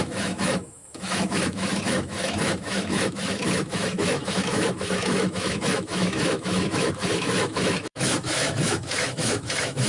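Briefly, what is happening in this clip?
Insects buzzing steadily and high, with a few light knocks.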